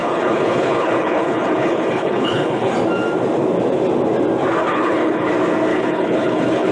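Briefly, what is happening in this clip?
Passenger train rolling along the track, heard from on board: a steady, loud rumble and rush of wheels on the rails.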